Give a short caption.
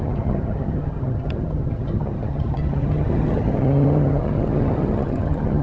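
Motorcycle being ridden along a rough dirt track: a steady rush of engine and wind noise.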